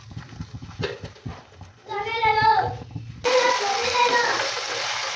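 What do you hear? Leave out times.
Chicken chapli kebabs sizzling as they fry in oil on a flat iron tawa.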